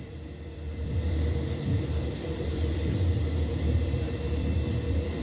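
A steady low rumble that grows louder about a second in, with a faint steady hum above it.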